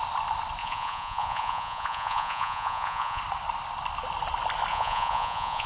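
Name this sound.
water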